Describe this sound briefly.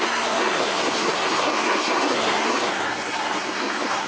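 Small river running.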